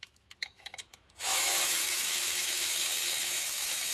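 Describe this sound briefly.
A cordless power tool spinning a long extension with a 5 mm Allen bit, undoing the turbo inlet bolts.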